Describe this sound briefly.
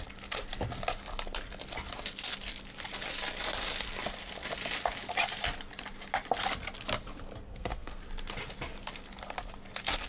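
Plastic and foil trading-card packaging crinkling and tearing by hand as a Bowman Sterling baseball box and its wrapped mini boxes and foil packs are opened: irregular crackles and rustles.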